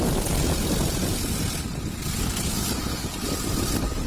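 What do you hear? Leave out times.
Diesel tractor engines of a Mahindra Arjun Ultra DI 555 and a Swaraj FE 744 running hard, revving up and easing off several times as they work to free the Mahindra from deep mud.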